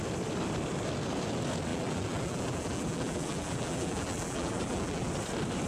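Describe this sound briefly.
Storm waves surging and breaking against the rocks of a stone jetty, a continuous rush of surf, with wind buffeting the microphone.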